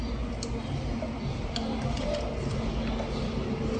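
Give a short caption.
Scattered light clicks and taps of hands handling the plastic wiring connectors and housing of a car's engine computer, over a steady low hum.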